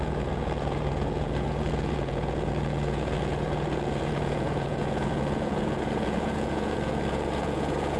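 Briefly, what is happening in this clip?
Eurocopter AS350-type single-rotor turbine helicopter flying low and descending to land, its main rotor beating steadily over the engine's running.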